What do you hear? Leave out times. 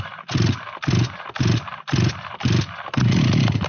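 Two-stroke chainsaw being started after sitting unused, with a carburettor that needs tuning. It fires in about eight quick loud bursts and dies.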